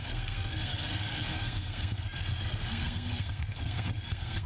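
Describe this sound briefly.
Demolition derby car's engine running loud and continuously as the car is driven, heard from inside the stripped-out cabin, with brief dips in the noise now and then.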